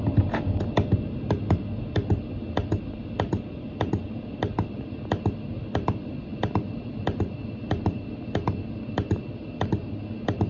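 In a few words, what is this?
remote button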